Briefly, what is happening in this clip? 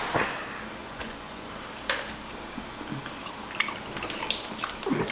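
Boiled crawfish being peeled by hand and eaten: scattered small cracks and clicks of shells breaking, with soft wet chewing.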